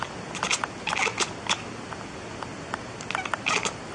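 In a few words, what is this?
cat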